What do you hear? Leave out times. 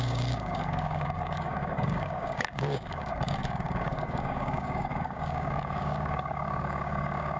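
Dirt bike engine running along a rough trail, its pitch rising and falling with the throttle.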